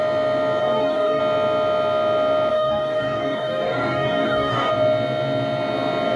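MacGregor ship deck crane's electro-hydraulic drive running under load with a steady, high whine, heard from inside the operator's cab while the control lever is worked.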